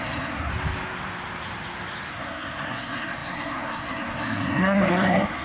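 A whippet gives one short, low growl lasting under a second, about five seconds in, during a nose-to-nose greeting with another dog. Faint bird chirps sound a couple of seconds earlier.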